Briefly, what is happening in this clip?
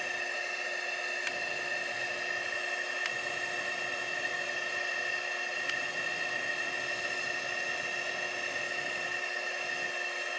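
A small electric blower runs with a steady whine.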